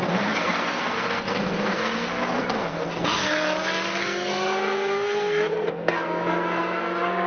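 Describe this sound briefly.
600 hp turbocharged Subaru STI flat-four at full throttle.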